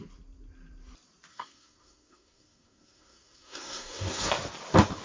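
Rustling and handling noise as an angler grabs and works a bent ice-fishing rod on a strike, with a sharp thump about four and a half seconds in. Before that a low hum cuts off about half a second in, leaving it nearly quiet.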